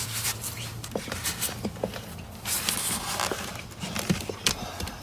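Rustling and scuffing of loose-fill attic insulation being pushed back into place by hand, in several stretches, with scattered light knocks.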